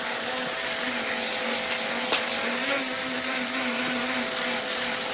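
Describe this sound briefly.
Electric power sanders, a belt sander and an angle grinder fitted with a sanding disc, running against red hardwood boards: a steady hiss of abrasive on wood over a motor whine. The sound breaks off abruptly several times and starts again.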